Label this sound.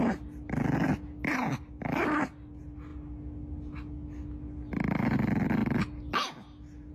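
dog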